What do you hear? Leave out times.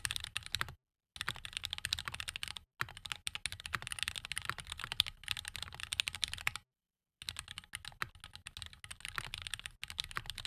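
Typing on a stock Keychron Q1 Knob, an aluminium-case, gasket-mounted mechanical keyboard with linear Gateron Red switches and ABS keycaps: a dense, continuous run of keystroke clacks, broken by a few brief silent gaps.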